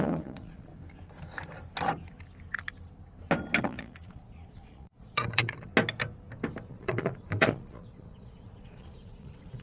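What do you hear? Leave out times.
Metal tools and scooter engine parts clinking and clanking in irregular knocks, with a spanner and holding bar worked on the Honda Dio's clutch bell and variator.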